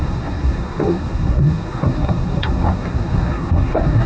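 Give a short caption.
Water lapping and slapping against the hull of a Skeeter bass boat, with scattered small knocks and clicks and a low wind rumble on the microphone.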